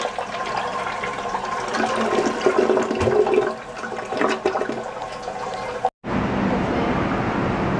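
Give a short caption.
Toilet flushing, the water rushing and swirling down the bowl.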